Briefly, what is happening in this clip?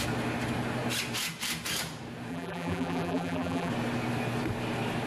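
Steady low electrical hum of the powered vending machine's refrigeration unit running.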